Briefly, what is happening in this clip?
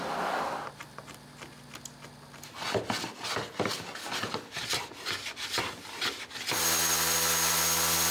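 Festool random orbit sanders running on a walnut tabletop with a steady hum.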